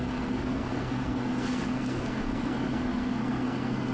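Steady low electrical hum with a fan-like rush from the running radio bench equipment (repeater, its power supply and the Com 3 service monitor) while the repeater transmits into the test set.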